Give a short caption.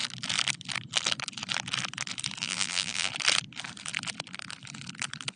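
Plastic snack wrappers crinkling, crackling and tearing as they are opened by hand, in irregular bursts with sharp crackles.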